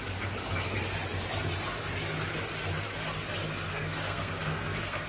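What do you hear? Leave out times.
Water running steadily into a partly filled bathtub as it fills for a bath, with a low hum under the rush.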